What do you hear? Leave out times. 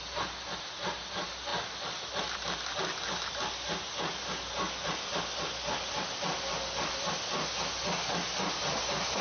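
JNR Class C58 steam locomotive working toward the listener, its exhaust beats growing steadily louder.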